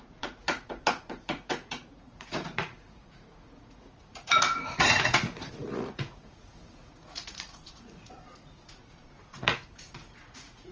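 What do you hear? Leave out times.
Ceramic bowls and utensils handled on a kitchen counter: a run of light clicks and knocks.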